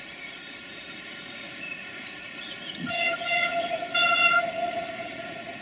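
A diesel railcar's horn sounding two short blasts about a second apart, the second one louder, over a lower note that trails on briefly after them.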